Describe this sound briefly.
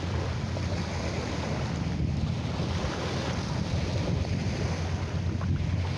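Small waves breaking and washing up a coarse-sand beach.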